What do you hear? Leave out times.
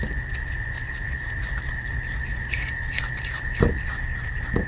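Common brushtail possums chewing chunks of apple, heard as faint, irregular crisp crunching clicks, over a steady high-pitched whine and a low hum.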